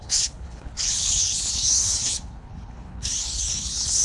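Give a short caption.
Arton aerosol spray-paint can hissing in short bursts as letter outlines are sprayed.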